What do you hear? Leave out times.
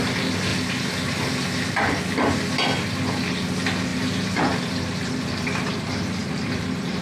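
Potatoes and onions sizzling as they fry in ghee in a steel pot, with a metal ladle scraping and knocking against the pot as they are stirred.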